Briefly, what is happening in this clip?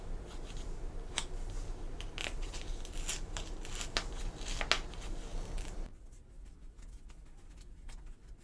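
Paper envelope being torn open by hand.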